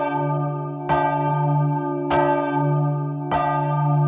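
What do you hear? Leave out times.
Large church bell Maria swung by hand with a rope.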